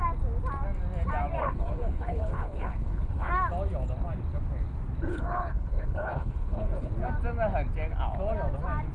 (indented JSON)
{
  "title": "Taipei City, Taiwan - The airport at night",
  "date": "2014-02-16 19:59:00",
  "description": "The airport at night, Traffic Sound, Binaural recordings, Zoom H4n+ Soundman OKM II",
  "latitude": "25.07",
  "longitude": "121.54",
  "timezone": "Asia/Taipei"
}